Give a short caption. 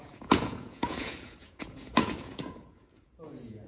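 Badminton rally.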